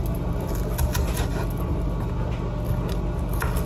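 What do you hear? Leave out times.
Knife cutting onions on a cutting board.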